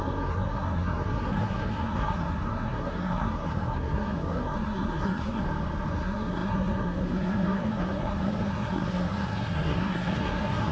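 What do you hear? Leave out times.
Motorcycle engine running at a steady cruising speed while riding, over a heavy low rumble of wind on the action camera's microphone.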